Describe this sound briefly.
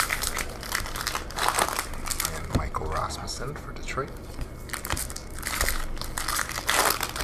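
Trading cards handled in a stack: cards slid and flicked one behind another, giving a run of short papery scrapes and crinkles.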